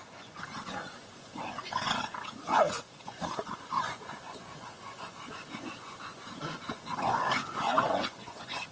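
A dog and white tiger and lion cubs play-fighting, with growls and short yelps coming in irregular bursts, loudest about two seconds in and again near seven seconds in.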